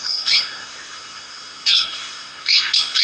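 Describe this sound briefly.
Blossom-headed parakeet calling: short, high-pitched calls in quick runs of about four to six, broken by pauses, with a few single calls in between.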